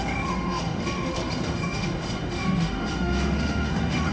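Pair of EMD SD70M diesel locomotives rumbling past at low speed, with a bell ringing rapidly and evenly, about three to four strokes a second.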